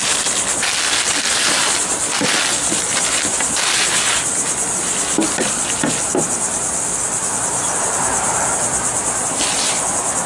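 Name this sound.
bubble wrap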